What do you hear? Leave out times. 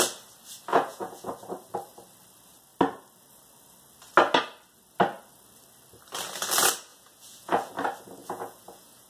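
Tarot deck being shuffled by hand: short taps and flicks of cards.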